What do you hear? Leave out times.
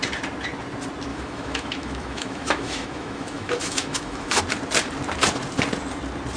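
Scattered small clicks, taps and rustles from hands handling parts and the mat of a small aluminium-framed clean-room cabinet during assembly.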